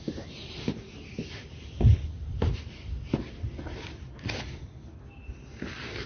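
Footsteps going down steps and onto a paved path, a series of dull thumps about two thirds of a second apart, with rubbing from the hand-held phone.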